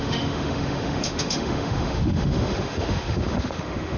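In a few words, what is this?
forge blower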